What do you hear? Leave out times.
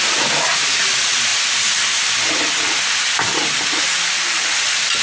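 Tenrec meat, onions and tomatoes sizzling as they fry in a large aluminium pot over a wood fire. A spatula stirs the pot steadily, with a few sharp knocks against the pot.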